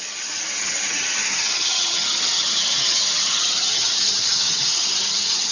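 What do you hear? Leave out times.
Gravity-feed compressed-air spray gun hissing steadily as it sprays.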